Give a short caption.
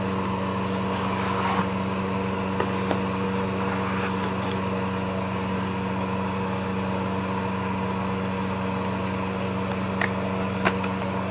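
A steady hum, with a handful of light taps and clicks from cardboard and plastic disc packaging being handled.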